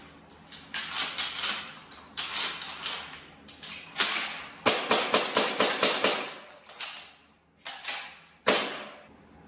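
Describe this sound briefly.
Repeated sharp plastic-and-metal clacks and rattles from a Maruzen airsoft shotgun being handled, its action worked and its shells loaded.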